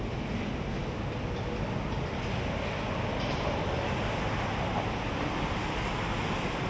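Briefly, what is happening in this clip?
Steady outdoor background noise with no distinct events.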